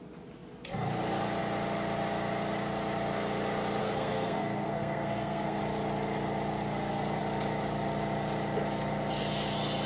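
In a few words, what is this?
liposuction machine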